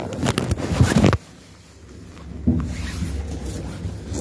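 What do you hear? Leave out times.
Loud scraping and rustling of handling noise.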